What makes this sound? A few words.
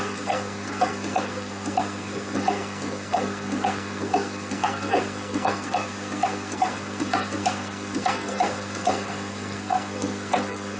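computer mouse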